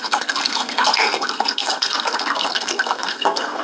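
Red wine poured from a glass bottle into a stainless steel saucepan: a steady splashing stream dotted with small irregular splashes.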